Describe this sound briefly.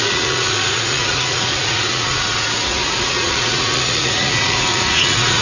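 iRobot Roomba robot vacuum running across a hardwood floor: a steady, even hum of its motor and brushes.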